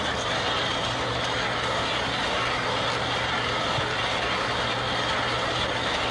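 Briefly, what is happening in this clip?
Homemade compost-sifting trommel running: a steady mechanical hum from its drive, with the rattle and rustle of compost tumbling inside the rotating wire-mesh drum.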